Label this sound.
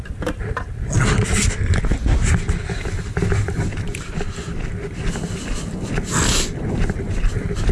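footsteps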